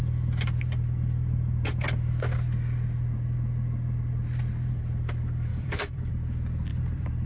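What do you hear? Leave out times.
2014 Porsche 911 Turbo S's twin-turbocharged flat-six idling steadily, heard from inside the cabin, with a few sharp clicks of dashboard buttons being pressed.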